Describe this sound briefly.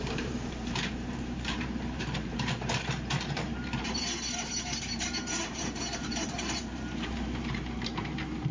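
Komatsu PC78US mini excavator's diesel engine running steadily under digging load, with frequent sharp clanks and scrapes as the steel bucket bites into soil, roots and stones.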